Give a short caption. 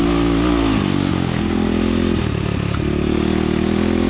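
Enduro dirt bike engine under way off-road.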